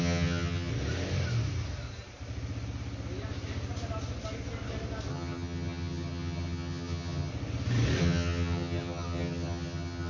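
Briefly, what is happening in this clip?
TVS Raider 125's single-cylinder four-stroke engine idling.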